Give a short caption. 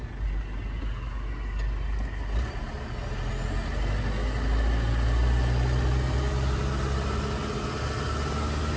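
Small truck's engine and road noise heard from inside the cab while driving, a low, steady drone. The engine note rises and falls a couple of times as the truck speeds up and eases off.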